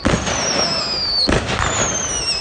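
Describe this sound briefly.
Aerial fireworks display: a rapid string of shell bursts and bangs with crackle.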